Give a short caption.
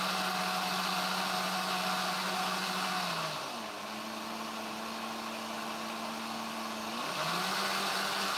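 Countertop blender running, blending canned peaches and yogurt into a purée. Its motor settles lower and louder in three long stretches, easing back up between them.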